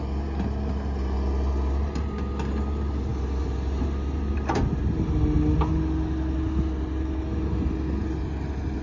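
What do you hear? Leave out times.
Doosan wheeled excavator's diesel engine running under digging load, with sharp knocks from the bucket and soil several times.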